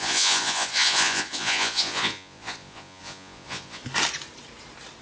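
Foil booster pack wrapper crinkling and tearing as it is pulled open for about two seconds, followed by a few soft clicks of the trading cards being handled.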